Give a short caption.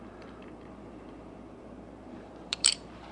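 Steel hand tools clinking and rattling in a metal toolbox drawer.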